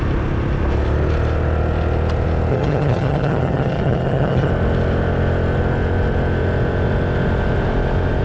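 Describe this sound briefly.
A vehicle engine running under way.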